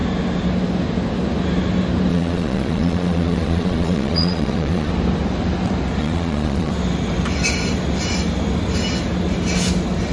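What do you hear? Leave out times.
JNR EF64 electric locomotive No. 1032 hauling an E127 series electric train, giving a steady low hum over a rumble.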